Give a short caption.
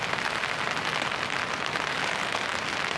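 Steady water noise with a dense patter of fine drops.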